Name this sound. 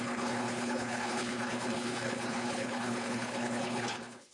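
drill press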